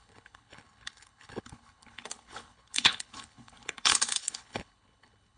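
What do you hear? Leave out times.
Thick light-blue slime being stretched, folded and squeezed by hand, making short squishing noises.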